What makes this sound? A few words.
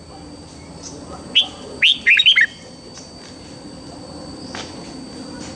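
bulbul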